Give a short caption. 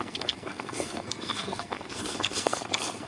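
Thin noodles being slurped and chewed, with a few longer slurps and many small clicks and knocks throughout.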